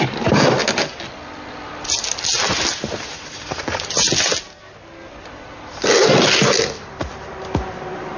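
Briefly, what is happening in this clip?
Close-miked, exaggerated film Foley of a paper napkin being chewed.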